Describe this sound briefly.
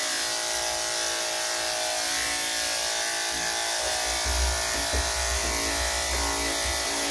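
Electric dog-grooming clippers running with a steady hum.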